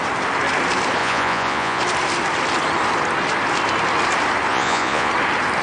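Steady rush of wind and lapping water at the lake's edge, with faint light splashes as a kayak paddle dips while the boat moves away.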